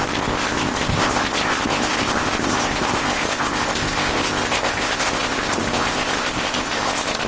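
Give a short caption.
Rain falling on the fabric of an ice-fishing tent, heard from inside: a steady, dense patter of drops.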